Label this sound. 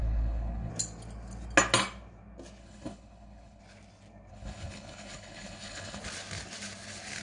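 e-cigarette atomizer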